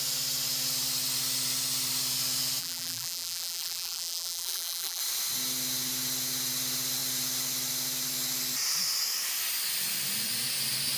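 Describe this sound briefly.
Laser cutting machine cutting thin steel sheet.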